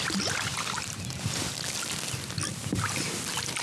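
Water lapping and splashing at the side of a boat, with a few light knocks and a sharper tap about three seconds in.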